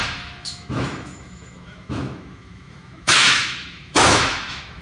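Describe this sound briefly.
Handgun shots echoing in an indoor shooting range.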